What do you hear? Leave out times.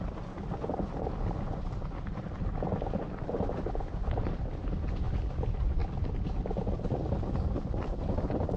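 Vector Vortex electric bike being ridden over uneven ground: a constant rumble of tyres and wind on the microphone, broken by frequent knocks and rattles from bumps.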